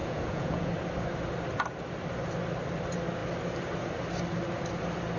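Steady low mechanical hum over a continuous rushing street noise at a grill stall. There is a sharp click about one and a half seconds in, and light crinkles and ticks near the end as grilled sausages are slipped into a plastic bag.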